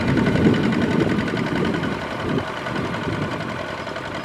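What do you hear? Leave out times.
Diesel engine of a two-wheel walking tractor running steadily as its cage wheels churn through a flooded rice paddy.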